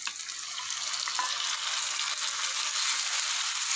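Chopped tomatoes hitting onions frying in hot oil in a pan and being stirred in with a wooden spatula. A hissing sizzle builds over the first second or two and then holds steady, with a few light clicks near the start.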